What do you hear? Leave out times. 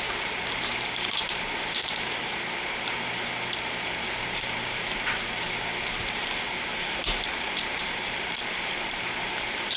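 Scattered small clicks and scrapes of wires being pushed into a plastic screw-terminal block and a small screwdriver turning its screws.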